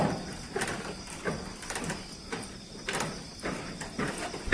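A string of irregular knocks and scrapes, roughly one every half second, over the steady chirring of crickets.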